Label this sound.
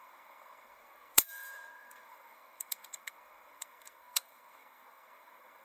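air rifle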